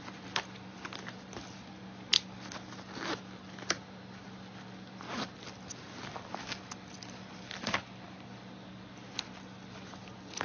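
A black leather-look Angel Kiss handbag being handled and opened: rustling material and scattered clicks and clinks of its metal hardware as a hand rummages inside. A steady low hum runs underneath.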